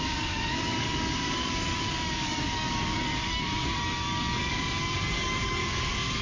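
FPV quadcopter's brushless motors and propellers whining steadily in flight, picked up by the onboard GoPro with a rush of wind and vibration underneath; the pitch holds fairly even, drifting only slightly.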